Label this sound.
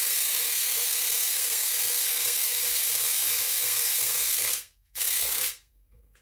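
hiss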